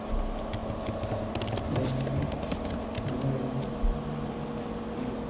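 Computer keyboard typing: a quick run of keystrokes over about two and a half seconds, then a single key click near the end.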